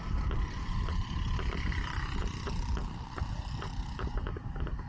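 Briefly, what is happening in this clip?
Motor-vehicle ride through street traffic.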